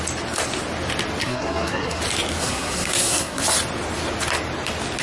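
Paper and thin card rustling, sliding and crinkling as a white card paperwork envelope is opened and leaflets are drawn out, with scattered light taps over a low steady hum.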